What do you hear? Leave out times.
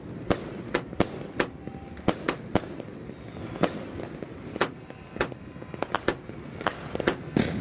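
A 100-shot fireworks cake firing.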